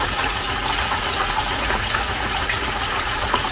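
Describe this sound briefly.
Tempura-battered chicken deep-frying in a pot of hot oil.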